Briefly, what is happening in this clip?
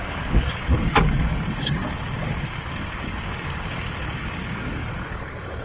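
An off-road 4x4's engine running steadily.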